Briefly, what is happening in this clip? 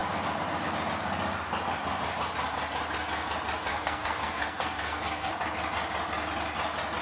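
Harley-Davidson Sportster 1200 Custom's air-cooled V-twin running steadily at idle through aftermarket Vance & Hines exhaust pipes, loud and even throughout.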